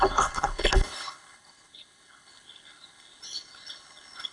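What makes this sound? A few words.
bird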